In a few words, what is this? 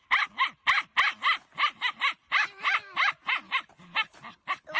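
dog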